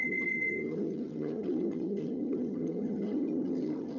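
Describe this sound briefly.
Many racing pigeons cooing at once in a loft, a dense continuous chorus of overlapping low coos.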